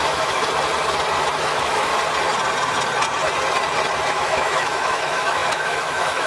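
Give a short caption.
Vertical bandsaw cutting through a small metal bracket: a loud, steady noise of the blade in metal over the hum of the saw's motor.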